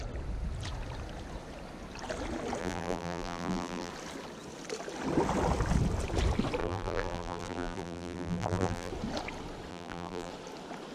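Kayak paddle strokes: the blades dip and splash in the river every couple of seconds over the steady wash of moving water.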